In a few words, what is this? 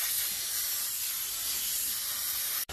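hiss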